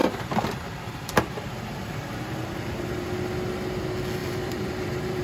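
Basket air fryer: the basket slides into the drawer with a few light knocks and latches with a sharp click, then the fan motor spins up. Its hum rises in pitch and settles to a steady tone.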